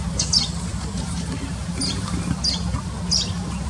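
Marsh warbler singing: short, high, scratchy notes in quick separate phrases, over a steady low hum.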